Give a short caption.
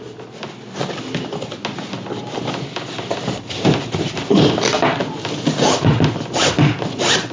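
Shoelaces being pulled through the eyelets of an Adidas Yeezy Boost 350 as it is unlaced, in a series of short, irregular rubbing strokes with a few handling knocks. The aglets are a tight fit in the eyelets, which makes the pulling a little difficult.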